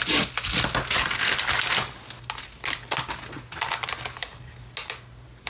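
Plastic packaging crinkling and rustling as a mailing envelope is slit open and the bag inside handled, with many sharp crackles. It is busiest in the first two seconds, then thins to a few separate clicks.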